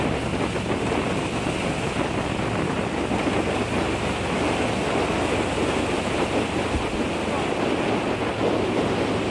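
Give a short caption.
Small choppy waves of a lagoon washing steadily onto a shingle shore.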